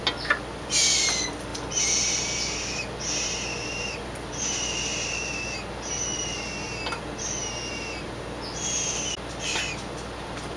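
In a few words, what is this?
scrub-jay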